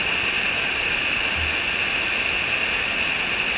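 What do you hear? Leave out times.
Rushing water of a waterfall cascading over rocks.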